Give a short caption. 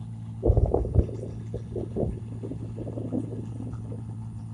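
Engine of a 1545 rice combine harvester running with a steady low drone while it harvests paddy. Irregular gusts of wind buffet the microphone.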